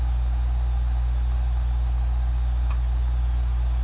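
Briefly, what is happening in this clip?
A steady low hum with a faint even hiss underneath and no other events: the recording's own background noise.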